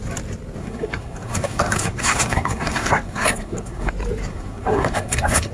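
Soft, irregular clicks and rustles of hands at work: a banana leaf being handled and a metal spoon scooping seasoned catfish pieces out of a plastic bowl.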